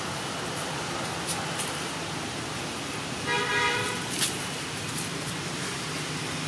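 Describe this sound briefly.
Steady traffic noise.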